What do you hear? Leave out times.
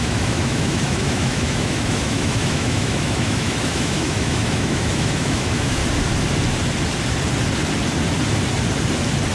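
Waterfall pouring down a rock face onto boulders.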